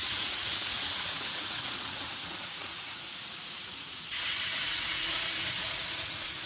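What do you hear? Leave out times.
N-gauge model trains running on the layout's track: a steady rushing hiss of small wheels on rails and motors, with faint low hums.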